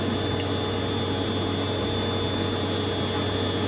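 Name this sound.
mechanical hum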